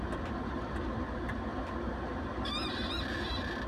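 Steady low rumble of a motorcycle ride along a wet street, with a short wavering honk in two parts about two and a half seconds in.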